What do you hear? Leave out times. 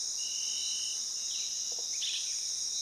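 Insect chorus at night: a steady, high-pitched trill.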